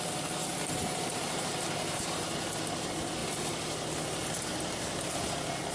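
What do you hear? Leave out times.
Steady rushing of wind and falling snow on a body-worn camera's microphone, with clothing rustle, while walking to a patrol car in a snowstorm.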